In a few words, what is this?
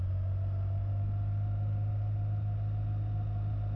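motorcycle engine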